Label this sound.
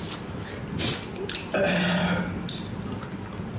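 burp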